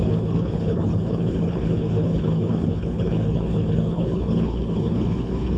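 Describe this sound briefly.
Engines of classic cars and a custom van running as they drive slowly past one after another, a steady low hum whose pitch shifts as each vehicle goes by.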